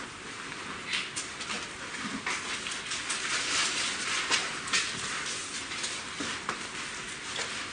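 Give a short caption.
Rustling of thin Bible pages being leafed through by hand: irregular short page-turn sounds over a steady hiss.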